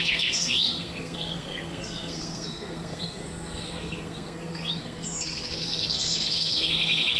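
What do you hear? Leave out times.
Woodland birdsong: several birds chirping and calling.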